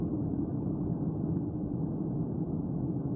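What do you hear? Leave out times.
Steady, low drone inside the cabin of a Boeing 737-700 in flight: its engines and the airflow over the fuselage, heard from a window seat over the wing.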